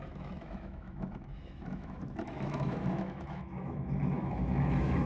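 Film soundtrack: a low rushing rumble that swells steadily louder and cuts off suddenly at the end.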